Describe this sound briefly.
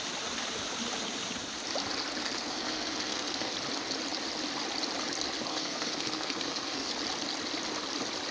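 Small stream rushing over rocks and splashing down little cascades into a pool. A steady water noise whose tone shifts abruptly a few times.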